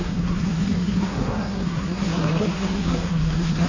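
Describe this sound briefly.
A steady low motor hum that holds one pitch throughout, over a hiss of wind on the microphone and sea noise.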